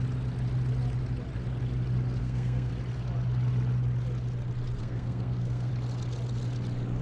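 Supermarine Spitfire Mk I's Rolls-Royce Merlin V12 engine at take-off power as the fighter lifts off, a loud steady drone.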